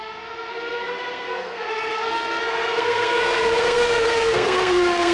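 Toyota TS010's 3.5-litre V10 racing engine at speed, a high-pitched howl growing steadily louder as the car approaches. About four and a half seconds in, the note drops as it goes by.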